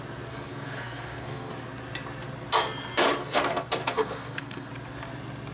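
Sheet-metal furnace cabinet being handled: a quick run of clanks and knocks about two and a half seconds in, over a steady low hum.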